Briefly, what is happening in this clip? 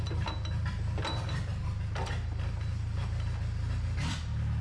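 Komatsu PC60-5 excavator's freshly rebuilt diesel engine running steadily.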